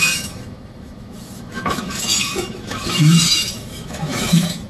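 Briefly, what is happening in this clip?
Loose metal pieces clinking and rattling inside the DK2 Power OPC506 wood chipper's drum as the drum is turned over by hand with the spark plug out.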